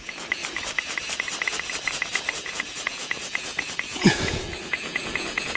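Fly reel's ratchet clicking steadily, about six clicks a second, while a hooked fish is played on a fly rod. A dull thump about three and a half seconds in.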